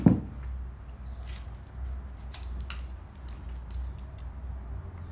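A dog and a cat scuffling in play on a tile floor: one loud thump about half a second in, then scattered light clicks and scrapes of paws and claws on the tiles.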